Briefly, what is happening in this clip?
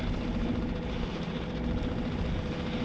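Small boat outboard motor running at a steady speed.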